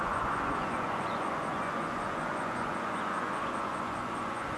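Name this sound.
ambient noise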